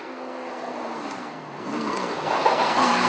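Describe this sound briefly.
Rally car engines at high revs, pitch climbing through the gears and dropping sharply on downshifts, with the revs swinging up and down in quick waves through corners.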